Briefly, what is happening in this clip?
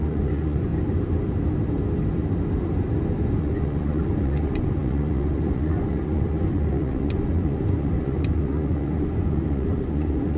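Steady cabin drone of an Airbus A321 in descent on approach: engine and airflow noise, even and low-pitched throughout, with a few faint clicks.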